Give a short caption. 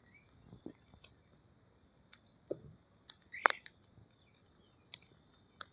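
Scattered faint clicks and crackles over a quiet background, about eight in all.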